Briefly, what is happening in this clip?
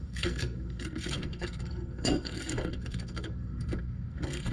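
Half-inch socket ratchet clicking in irregular runs as the lug bolts of a BMW K1600's rear wheel are loosened and spun out.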